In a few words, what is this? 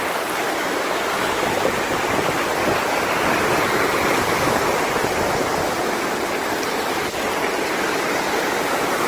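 river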